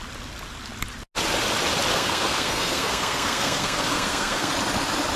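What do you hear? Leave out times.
A small stream of rainwater runoff rushing over grass and through brush, swollen by a night of heavy rain.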